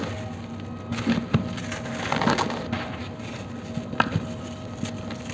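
Hands crushing and crumbling a dry, grainy lump of packed powder, with soft crunches and loose powder and crumbs pattering down. The longest crunch comes a little before halfway, followed by a few sharp crackles.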